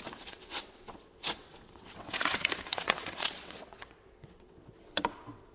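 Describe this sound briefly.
Paper and cardboard rustling and crinkling as a vinyl record sleeve is handled.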